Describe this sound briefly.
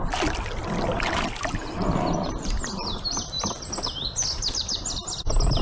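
A hooked trout splashing and thrashing as it is scooped into a wooden landing net, with knocks of handling.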